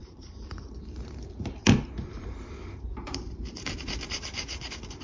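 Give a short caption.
Hobby knife blade scraping moulding flash off the edges of a plastic model kit part: a run of light, short scrapes.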